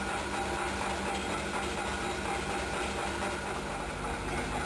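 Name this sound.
machinery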